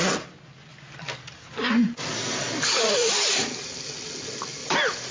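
A woman with a head cold sneezing, then blowing her nose hard into a tissue in one blow of nearly a second, about two and a half seconds in.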